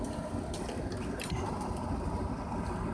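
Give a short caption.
A few small clicks and knocks from the RC buggy's parts being handled as its shock is checked.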